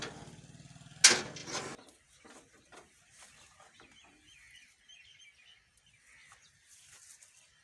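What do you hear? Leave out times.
A small truck's engine idling with a steady low throb.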